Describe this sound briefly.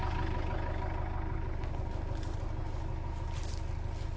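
Vehicle engine running steadily under way, with rattling and a few sharp clicks over the road noise.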